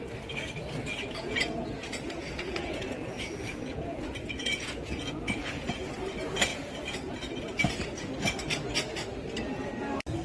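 Indistinct chatter of a crowd of men talking in the background, with a few short sharp clicks, and a brief dropout near the end.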